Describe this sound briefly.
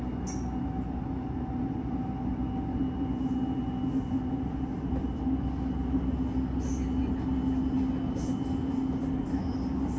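Interior running noise of an electric commuter train car at speed.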